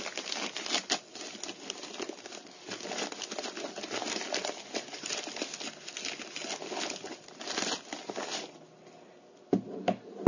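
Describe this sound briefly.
Postal packaging being torn open and crumpled by hand: an irregular, continuous crackle of crinkling plastic and wrap.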